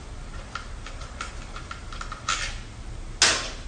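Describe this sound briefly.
Hand tools and metal transmission parts being handled: a run of faint, irregular clicks.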